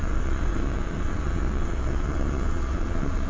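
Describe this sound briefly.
Lampworking gas torch burning with a steady rushing noise.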